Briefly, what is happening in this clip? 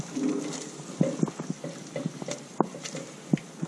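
Silicone spatula stirring a thick melted peanut butter mixture in a stainless steel saucepan, with soft scattered taps against the pan.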